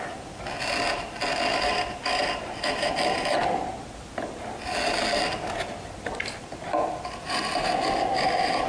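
A marking knife scoring a line into a wooden board, drawn along another board's edge in repeated scratchy strokes that come in several bursts with short pauses between them.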